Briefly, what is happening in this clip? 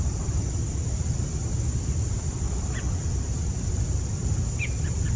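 Outdoor ambience: a steady high insect drone.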